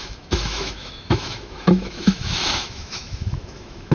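Thin plastic wrapping rustling and crinkling in bursts as it is pulled off an empty 20-litre plastic water can, with a few light knocks on the can. A single sharp knock from the can about three and a half seconds in.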